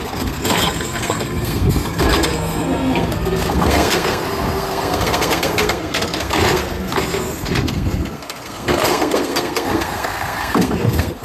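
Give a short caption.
Automated side-loading garbage truck at work: its diesel engine and hydraulics run with a steady low hum, broken by many irregular bangs and clanks as the arm grabs, lifts, empties and sets down the carts.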